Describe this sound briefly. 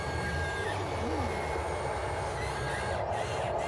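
Electric motors and plastic gearboxes of a Huina RC excavator whirring steadily as it swings and moves its boom, with a thin gear whine that comes and goes as the motors change speed.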